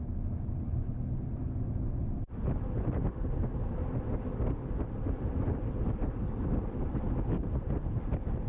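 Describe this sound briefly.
Heavy truck on the road, heard from inside the cab: steady engine and road noise with wind rushing.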